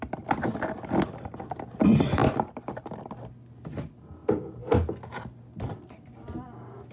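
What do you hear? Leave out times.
Unpacking noises: scissors snipping the plastic ties that hold a toy dinosaur figure in its box, with clicks, scrapes and the rustle of cardboard and plastic packaging.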